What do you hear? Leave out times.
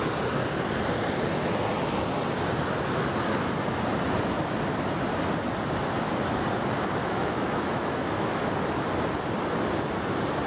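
Rushing creek water cascading over boulders and rocks below a footbridge: a loud, steady rush of white water.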